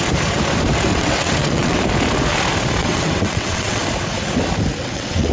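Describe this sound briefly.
DJI Agras T40 agricultural drone's coaxial rotors whirring overhead.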